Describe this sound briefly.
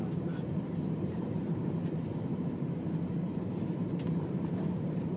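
Steady cabin noise inside an Airbus A320 on final approach, a low, even rumble of engines and airflow heard from a window seat over the wing.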